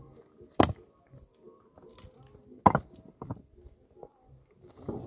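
Two loud, sharp knocks about two seconds apart, the second the loudest, with a fainter knock half a second after it.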